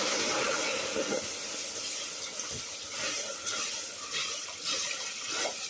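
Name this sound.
water in hot pan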